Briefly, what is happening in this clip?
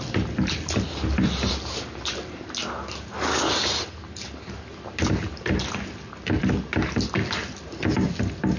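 Close-up wet chewing and lip-smacking of a person eating rice with curry by hand, with squelchy clicks as the fingers mix and squeeze the rice on the plate, coming in irregular bursts.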